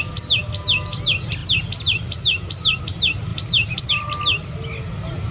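Common tailorbird singing: a rapid run of sharp, down-slurred notes, about three a second, that stops about four seconds in. A steady high insect whine runs underneath.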